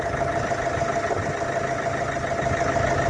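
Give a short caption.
Mercedes Vito van's freshly fitted replacement engine idling steadily, with a steady whine running alongside the low rumble.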